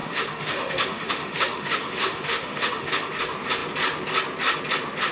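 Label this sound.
dog chewing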